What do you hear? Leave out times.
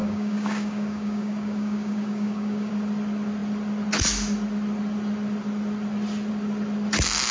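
Wire-feed (MIG) welder spot-welding 3/16-inch steel.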